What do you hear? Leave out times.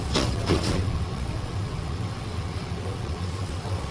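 Hankyu train's double sliding doors closing.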